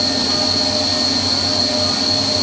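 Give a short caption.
CNC mill spindle and end mill cutting a keyway in a shaft under flood coolant: a steady high whine over the hiss of coolant spray.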